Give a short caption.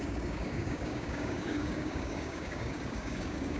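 Steady outdoor background noise: a low rumble with a faint steady hum over it and no distinct event.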